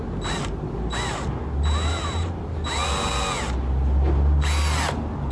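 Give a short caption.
Cordless drill pre-drilling small pilot holes in a painted sculpted baseball. First a series of short trigger pulls, each speeding up and slowing down.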